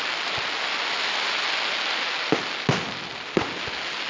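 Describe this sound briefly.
Fireworks display.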